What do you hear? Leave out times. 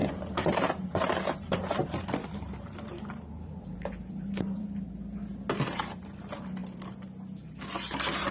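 Small metal hand trowel scraping up loose potting soil from a plastic tray and tipping it into a plastic plant pot, soil pattering down. It comes in several scraping bursts, the last ending in a sharp knock.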